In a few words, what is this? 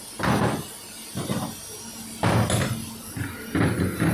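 air drill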